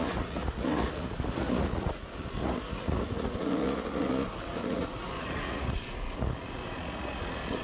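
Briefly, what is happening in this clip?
Dirt bike engine under way, heard from the bike itself, its pitch climbing as it accelerates and dropping back again, over and over.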